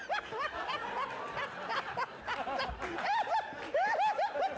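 Several voices laughing and snickering in quick, overlapping bursts, each laugh rising and falling in pitch.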